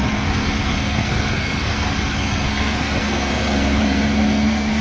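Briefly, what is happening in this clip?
Motorcycle engine running at low town speed, with wind and road noise.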